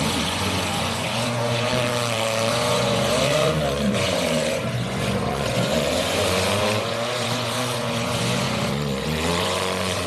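Engines of several demolition derby cars running together and revving, their pitch repeatedly rising and falling as the cars accelerate, back up and push into each other.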